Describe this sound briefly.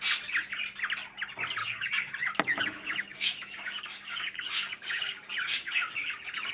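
Several cockatiels chattering, squawking and calling without a break, the dense twittering of a flock, over a faint steady hum.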